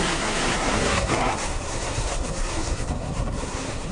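Hurricane-force wind blowing hard across the microphone: a loud, steady rushing noise with a heavy low rumble of buffeting.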